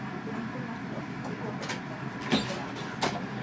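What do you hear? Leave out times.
Steady hum inside a Nagano Electric Railway 1000 Series carriage.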